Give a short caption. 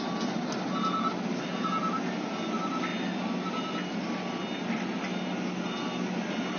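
Mitsubishi Fuso dump truck diesel engines running as the trucks manoeuvre.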